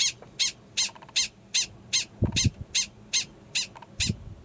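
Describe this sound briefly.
Gunnison's prairie dog alarm calling.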